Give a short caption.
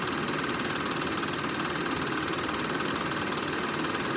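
Film projector running steadily, its motor and film mechanism making an even, continuous mechanical clatter.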